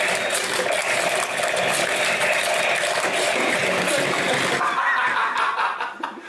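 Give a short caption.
Two toy fighting robots battling: their motors run and their plastic bodies and punching arms clatter together in a rapid flurry of knocks.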